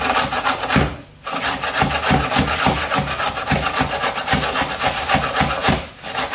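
Chef's knife chopping cucumber on a wooden chopping board: a quick, even run of knocks as the blade hits the board, broken by two short pauses, one about a second in and one near the end.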